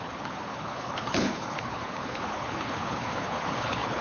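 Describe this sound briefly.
Steady background rumble of road traffic.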